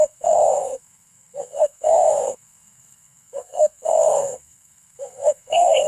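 Spotted dove cooing: four repeated call phrases about two seconds apart, each two or three short notes leading into a longer, louder coo.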